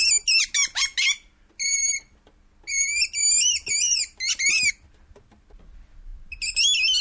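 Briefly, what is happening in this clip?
Least weasel calls.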